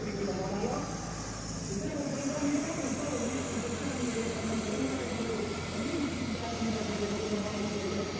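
Turbodiesel engine of a drag-prepared VW Golf TDI running at low revs as the car rolls up to the start line, with voices in the background.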